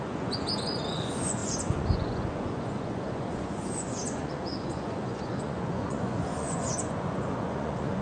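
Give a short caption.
Birds chirping at dawn, scattered short high calls over a steady rushing background.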